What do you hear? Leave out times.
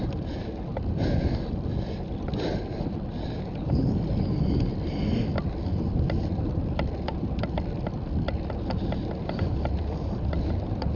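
Rolling noise from a handcycle riding on asphalt, with wind buffeting the microphone.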